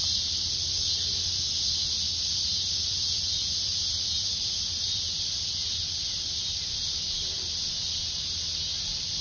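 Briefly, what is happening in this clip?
Steady outdoor ambience: an even high hiss over a low rumble, ending in a sharp click.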